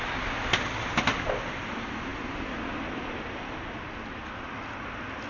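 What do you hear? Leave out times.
Boeing 777-300ER's GE90 turbofan engines running at taxi power as the airliner rolls along the taxiway: a steady rushing jet noise.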